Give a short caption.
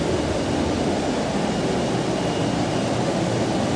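Steady industrial drone of a factory floor: an even mechanical rush with a faint high whine over it, unchanging throughout.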